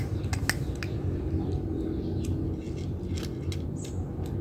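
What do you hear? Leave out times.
Kitten chewing dry kibble: sharp, irregular crunches and clicks, over a steady low background rumble.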